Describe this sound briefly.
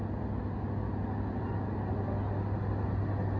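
Steady low drone of the diesel generator in the power car of a stopped intercity passenger train, over a dense mechanical hum.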